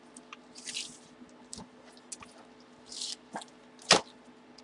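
Hands handling and folding a baseball jersey and its packaging: scattered soft rustles and crinkles with small clicks, the sharpest click about three and a half seconds in.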